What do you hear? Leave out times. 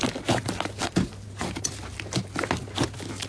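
Slime being pressed and squished by hand.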